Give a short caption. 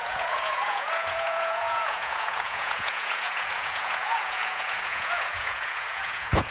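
Audience applauding.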